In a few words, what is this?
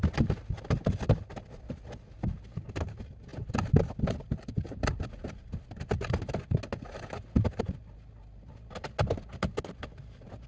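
electric saw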